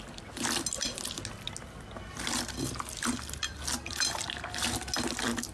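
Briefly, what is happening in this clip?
Hands squishing and kneading clear slime mixed with small beads: wet squelching with many irregular small pops and crackles.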